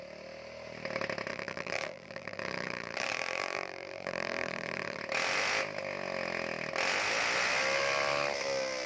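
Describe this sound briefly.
Yamaha Fino 125 scooter's single-cylinder engine revving through an aftermarket Ahau exhaust that has been hollowed out for a loud drag-race 'MP7' sound.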